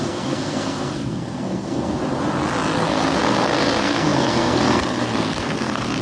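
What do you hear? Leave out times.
Several racing lawn mowers' small engines running hard as the pack laps a dirt oval.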